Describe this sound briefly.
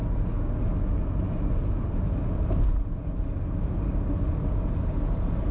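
Steady road noise from inside a car at highway speed: tyre and engine rumble heavy in the low end.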